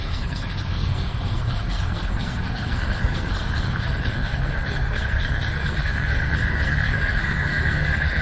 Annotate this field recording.
in the Park, Bird calls, Frogs chirping, Traffic noise